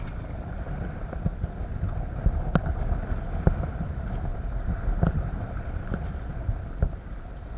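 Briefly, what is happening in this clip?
Small sailboat running through rough, choppy water.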